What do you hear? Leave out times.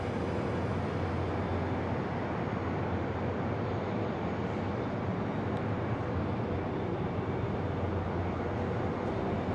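Seoul Metro 1000-series rheostatic-controlled electric train pulling out and gathering speed past the platform, its running noise growing steadily louder.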